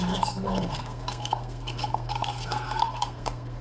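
Small clinks and scrapes of a metal knife against a cooking pot as tomato paste is worked off the blade into the stew ingredients, with one sharp tap near the end.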